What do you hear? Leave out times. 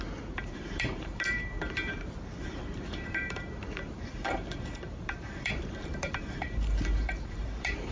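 Irregular light metal clinks and taps, some with a short ring, from a steel socket and hand tools knocking against a lorry's front wheel hub and brake drum as they are set up.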